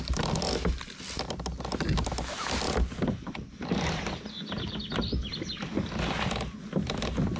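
Handling noise from a kayak and a spinning reel while fighting a hooked sea bass: irregular knocks, rubbing and bumps against the hull, with a short run of rapid ticks about halfway through.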